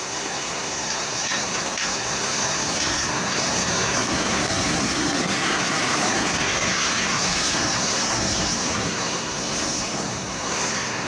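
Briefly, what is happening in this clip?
A double-deck trolleybus passing close by, its tyres hissing on a wet road.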